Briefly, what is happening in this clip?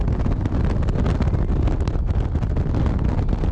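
Loud, steady wind buffeting the microphone of a moving motorcycle, with the bike's engine and road noise underneath.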